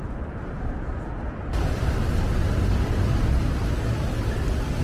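Steady outdoor city ambience: a low rumble of engines under general background noise. It jumps suddenly louder and brighter about two seconds in.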